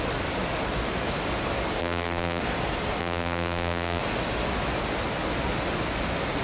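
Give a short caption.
Mountain stream running over rocky cascades: a steady, even rush of water.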